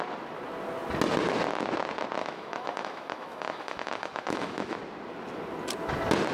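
Aerial firework shells bursting: quick clusters of sharp bangs about half a second in and again near the end, with scattered single reports between them.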